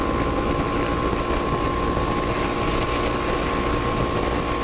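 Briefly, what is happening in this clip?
Supermoto motorcycle engine running steadily at highway cruising speed, heard from the rider's helmet camera with wind on the microphone.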